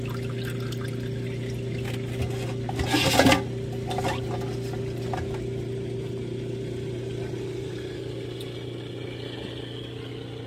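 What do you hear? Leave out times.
A HAVA R01 countertop dishwasher draining.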